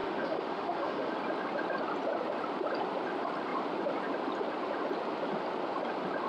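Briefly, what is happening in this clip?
Shallow rocky stream running over stones: a steady babble of water with small splashes and gurgles scattered through it.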